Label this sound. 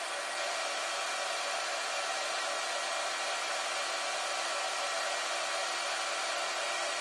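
band saw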